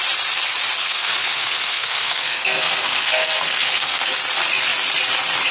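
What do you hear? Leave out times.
Carrot and potato pieces sizzling in hot cooking oil in a wok, a steady frying hiss.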